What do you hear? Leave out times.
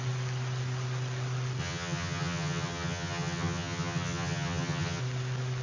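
Beechcraft King Air C90's twin PT6A turboprop engines and propellers running steadily in flight, a constant low hum with a few higher steady tones, under a haze of airflow rushing past the nose.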